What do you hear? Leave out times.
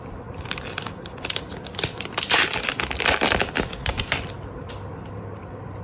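Foil wrapper of a Pokémon booster pack crinkled and torn open by hand.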